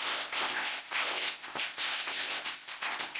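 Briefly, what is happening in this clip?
Sheets of bubble wrap being popped by hand by three people at once: a dense, continuous run of overlapping sharp pops and crackles.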